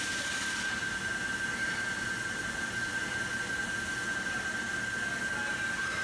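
Steady machinery noise of an industrial robot cell, with a constant high-pitched whine over a low hum. The upper hiss drops away about half a second in.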